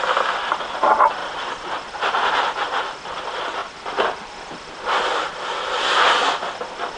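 Cardboard boxes being handled: a white inner box scraping and sliding against its brown cardboard outer box in several stretches of about a second, with a few short knocks in between.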